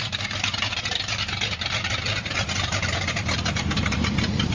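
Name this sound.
car engine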